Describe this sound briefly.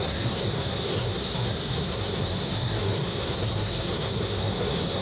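Steady outdoor ambience: a low, even rumble of distant traffic with a constant high-pitched hiss above it.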